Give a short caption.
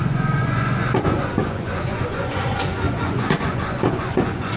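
Butcher's knife chopping goat meat and bone on a wooden tree-stump block.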